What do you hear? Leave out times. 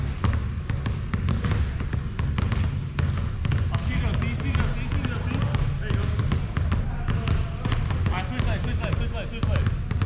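Basketballs dribbled hard and fast on a hardwood gym floor, a steady stream of low bounces. A few short, high sneaker squeaks come through, and voices talk faintly in the background.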